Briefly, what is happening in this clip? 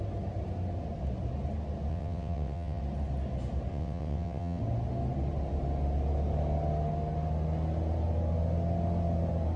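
Inside a NABI 42-BRT transit bus under way: the engine and drivetrain run with a steady hum and whine.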